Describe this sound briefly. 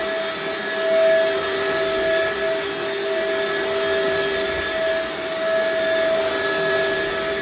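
Shark upright vacuum cleaner running steadily while vacuuming an area rug, its motor holding a constant pitch.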